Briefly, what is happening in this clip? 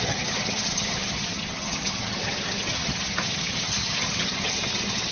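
Blackened fish fillet frying in butter in a skillet: a steady sizzle.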